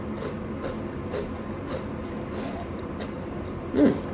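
Someone chewing potato chips: soft, irregular crunches a few times a second, with a brief closed-mouth "mm" near the end.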